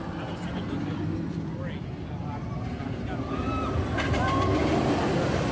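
Roller coaster train running on steel track over a wooden support structure, a steady rumble that swells louder about four seconds in as it passes close by.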